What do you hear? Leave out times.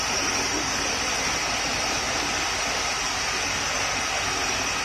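Tea-processing machinery, a rotating metal drum fed by a chute, running with a loud, steady drone.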